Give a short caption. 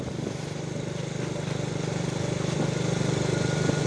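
Motorcycle engine running steadily while riding, with road and wind noise.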